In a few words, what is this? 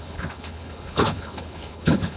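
clicks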